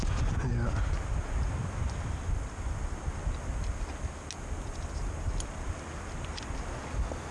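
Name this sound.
bird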